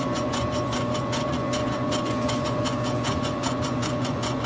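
Blood bank cell-washing centrifuge running at the start of its spin cycle, with a steady whine and hum and a rapid, even ticking of about six clicks a second. The centrifuge is a little loud, which the technologist thinks means it needs service.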